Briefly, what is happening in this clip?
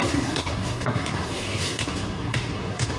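A large butcher's knife chopping and cutting goat meat on a wooden log chopping block.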